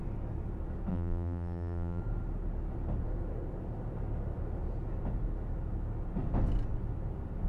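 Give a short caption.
KiHa 75 diesel railcar running along the line, heard from inside the car: a steady low drone of engine and wheels on rail.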